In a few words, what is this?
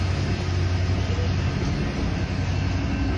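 freight train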